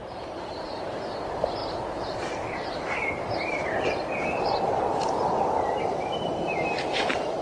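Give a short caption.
Outdoor ambience fading in.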